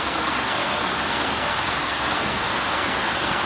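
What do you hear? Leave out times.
Steady rain.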